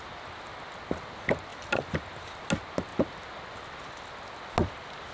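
Wood being handled or worked: a series of irregular sharp wooden knocks and clicks, with one heavy knock about four and a half seconds in.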